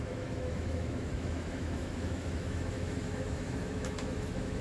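Steady drone of a bus's engine running at cruising speed, heard from the driver's cab, with tyre hiss on a wet road and rain on the windscreen.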